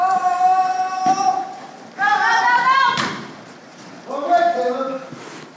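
High-pitched hollering of people cheering on riders in three long calls: one held steady for about a second and a half, a second that rises in pitch, and a shorter wavering one.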